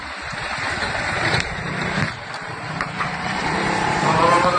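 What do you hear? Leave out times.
Wooden toothed drag scraping and rattling through loose granules on the ground, with a few sharp knocks.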